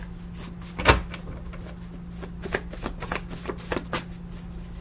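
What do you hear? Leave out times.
Tarot cards being shuffled and handled, making scattered crisp snaps and taps.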